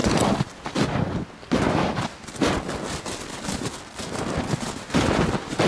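Footsteps crunching through deep snow, uneven crunches roughly one or two a second.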